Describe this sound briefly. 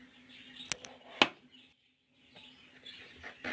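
Plastic push-down vegetable dicer cutting raw potatoes through its grid blade: a handful of sharp clacks as the lid is pressed down.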